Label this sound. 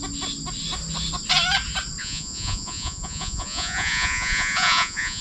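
junglefowl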